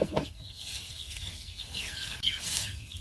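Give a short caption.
Small flock of chickens, a rooster, hens and young chicks, clucking and giving many short high calls while pecking at scattered feed, with a few sharp ticks.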